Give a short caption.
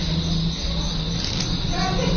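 Small objects handled and set down on a wooden tabletop: a few sharp clicks and taps.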